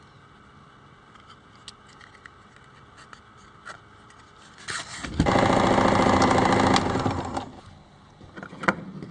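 Electric sewing machine running in a short burst of stitching for about two and a half seconds, after a few small handling clicks.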